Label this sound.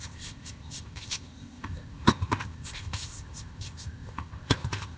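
tennis ball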